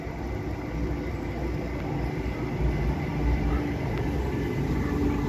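Class 139 Parry People Mover railcar drawing slowly in, a low running rumble that grows louder as it nears and passes.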